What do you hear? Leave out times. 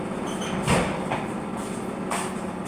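Steady electric hum of a running kitchen appliance motor.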